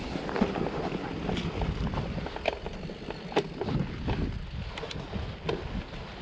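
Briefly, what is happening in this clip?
Mountain bike rolling along a dirt singletrack.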